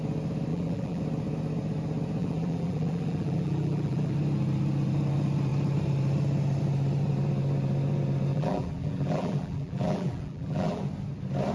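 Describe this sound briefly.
KTM RC8 1190's 1190cc V-twin idling steadily through its aftermarket exhaust.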